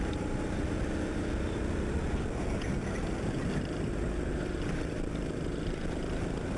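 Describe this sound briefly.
Go-kart engine running hard on board a racing kart, its pitch rising and falling again and again as it accelerates out of corners and backs off into them, with a constant rushing noise over it.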